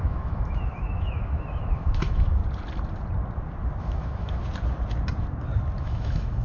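Low wind rumble on the microphone, with a few light clicks as a fishing rod and reel are handled, and short high chirps about half a second in.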